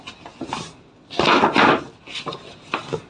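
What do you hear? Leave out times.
Paper pages of a book being leafed through: a series of short rustles and flicks.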